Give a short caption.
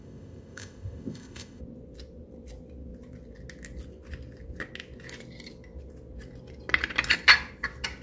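Sticky slime crackling and squelching as it is squeezed and pulled out of a soft plastic container.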